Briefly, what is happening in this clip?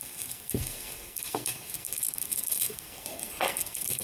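Close handling noise of fingers working a drinking straw: a quiet, irregular run of small clicks, taps and crinkling rustles.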